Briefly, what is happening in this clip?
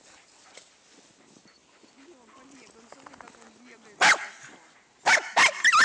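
Welsh corgi barking.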